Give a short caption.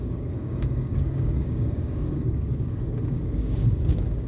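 Steady low rumble of a moving car's engine and tyres on the road, heard from inside the cabin.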